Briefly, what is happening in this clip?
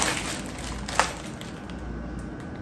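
Plastic cookie packages crinkling and rustling as they are handled.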